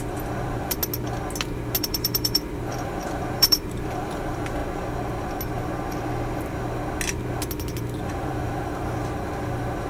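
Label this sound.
metal clinking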